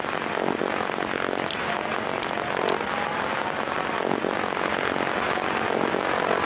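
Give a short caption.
A car passing at speed: a steady, dense crackling rush of engine, exhaust and road noise.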